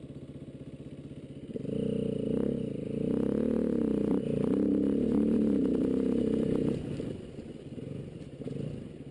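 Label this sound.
motorcycle engine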